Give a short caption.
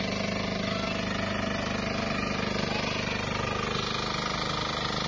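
Engine of a two-wheel hand tractor running steadily, with no change in speed.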